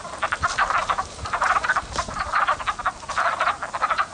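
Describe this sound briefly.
Many wood frogs calling at once in a breeding pool: a dense, unbroken chorus of short, hoarse clucking calls that can be mistaken for crows, the sound of the frogs' early-spring breeding.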